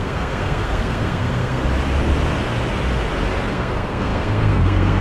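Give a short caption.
City street traffic: motor vehicles running and passing.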